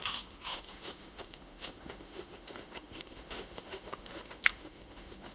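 Crispy deep-fried egg chips (egg chicharon) being bitten and chewed: an irregular run of sharp, dry crunches for about six seconds, the sharpest a little past the middle, cut off abruptly near the end.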